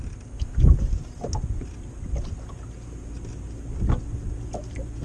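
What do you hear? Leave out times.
Irregular knocks and thumps on an aluminum boat's hull and deck as a man shifts his footing and works a fishing rod, with a few sharper clicks.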